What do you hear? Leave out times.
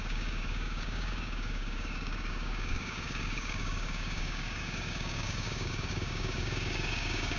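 Dirt bike engine running steadily while being ridden, heard from the rider's own bike. Its pitch shifts a couple of times as speed changes.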